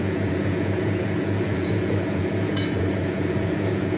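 Hands working boiled sweet potato pieces in a steel bowl, with a few light clinks of a ring and bangles against the metal, over a steady low hum.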